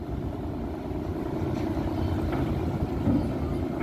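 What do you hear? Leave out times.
Steady low rumble of ferry engines in the harbour, with a few faint brief higher sounds over it.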